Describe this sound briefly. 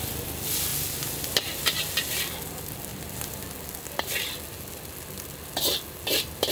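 Metal spatula scraping and clanking against a large wok while flat rice noodles stir-fry over charcoal, under a steady sizzle.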